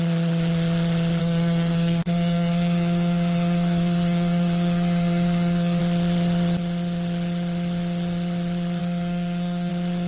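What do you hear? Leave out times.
Propane-fuelled pulse jet engine with a thermal cracker coil running with a loud, steady droning tone.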